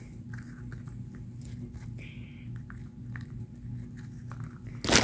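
Hands handling small plastic toy accessories close to the microphone: faint light clicks and rustles, then a short loud rustle near the end.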